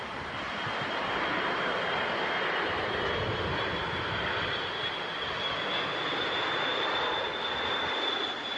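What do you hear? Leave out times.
Jet aircraft passing low overhead, its engines giving a broad rush with a high whine that drifts slightly upward.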